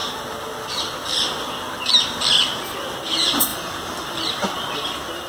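Birds calling in short chirps, a cluster of them about one to three seconds in, over steady outdoor background noise.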